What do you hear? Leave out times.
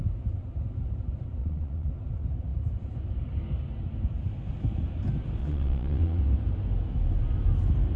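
Car driving on city streets.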